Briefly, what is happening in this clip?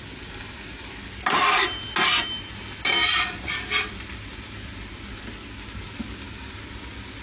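Meat sizzling quietly in an electric pressure cooker on sauté, broken by several short scrapes and clinks of a stainless steel bench scraper scooping beef cubes off a stone counter.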